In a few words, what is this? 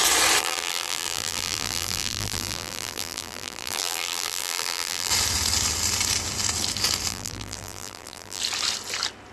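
sizzling water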